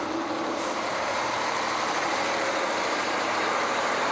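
Lorry hauling a refrigerated shipping container, its engine and machinery running at a steady, unchanging hum.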